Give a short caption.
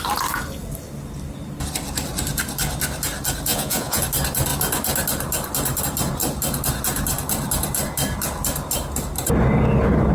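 Mineral water poured briefly into a glass bowl over an egg.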